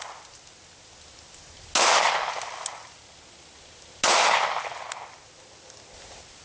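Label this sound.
gunshot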